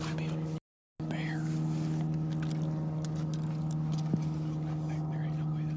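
A vehicle engine running at a steady pitch, cut by a brief total dropout about a second in, with a single sharp click a little after four seconds.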